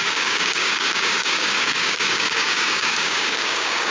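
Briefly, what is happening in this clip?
Small wood-burning camp stove fire crackling, with scattered pops and snaps over a steady hiss.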